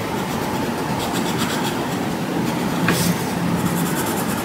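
Arteza Expert coloured pencil faintly scratching across the paper of a colouring book in quick, repeated shading strokes, with a short louder scrape about three seconds in.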